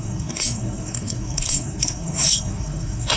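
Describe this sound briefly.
A small metal piece tapped and scraped against a large copper coin marked East India Company one anna 1818: irregular sharp metallic clicks with a brief ring, in clusters over most of the span.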